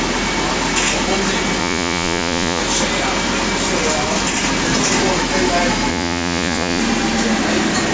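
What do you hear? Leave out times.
Interior noise of a single-deck bus in motion: a steady low engine and road hum.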